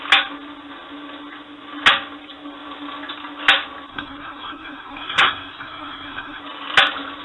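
Small tap-driven Washerette washing machine running off the kitchen faucet: a faint steady hum of water driving it, with a sharp click from its mechanism about every second and a half, five in all.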